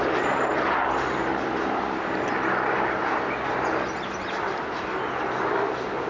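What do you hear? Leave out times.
Amtrak passenger train rolling away along the tracks: a steady rumble of wheels on rail that slowly fades as the train recedes.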